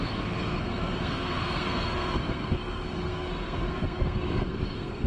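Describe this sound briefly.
Boeing 767-300ER's two General Electric CF6 turbofan engines running as the airliner taxis away under its own power: steady loud jet noise with constant whining tones held over it.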